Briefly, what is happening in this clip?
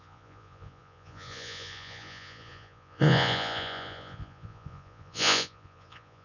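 A person breathing and sighing close to a phone microphone: a soft exhale.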